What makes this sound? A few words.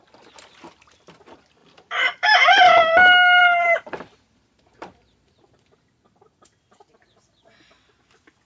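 rooster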